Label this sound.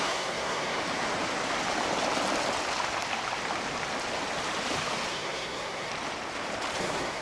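sea waves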